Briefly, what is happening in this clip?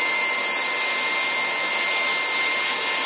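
The old finish is hand-sanded off a wooden bench top with a sanding sponge: a dense scraping rub of back-and-forth strokes.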